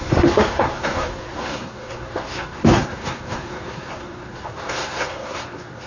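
Someone rummaging at a wall shelf or cupboard: a cluster of small clicks and knocks, one sharp knock about two and a half seconds in, then fainter scattered clicks.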